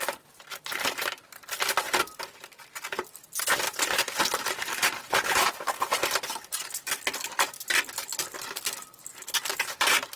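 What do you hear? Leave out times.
A toy blaster being unpacked from its cardboard box: irregular rustling, scraping and clicking of cardboard and plastic packaging, with loose parts clattering on a table.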